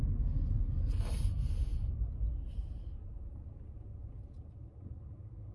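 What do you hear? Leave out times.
Low road-and-engine rumble inside a car's cabin.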